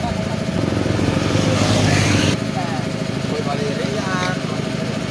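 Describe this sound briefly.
A motor running steadily.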